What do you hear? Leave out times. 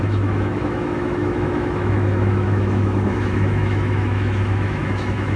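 LG TurboWash front-loading washing machine in its spinning spray rinse: the drum turns with a motor tone slowly rising in pitch, while a pump hums and drives water through the spray nozzle.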